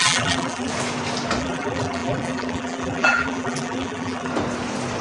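A glass bowl and utensils handled over a nonstick karahi while thick curry is served out: a few soft clicks and one sharp, ringing glass clink about three seconds in, over a steady low hum.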